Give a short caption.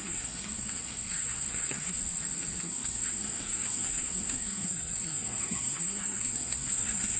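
Outdoor ambience: a steady high-pitched insect drone over a low wind rumble, with a few faint scattered clicks.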